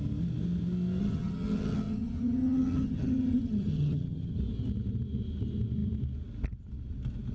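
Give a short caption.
Honda CBR600's inline-four engine heard from on board, pulling with rising revs.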